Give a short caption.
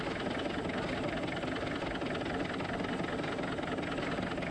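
Shay geared steam locomotive running along the track, heard close up beside its machinery: a steady, rapid chuffing mixed with mechanical clatter.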